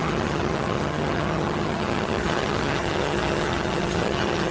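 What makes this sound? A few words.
boat engine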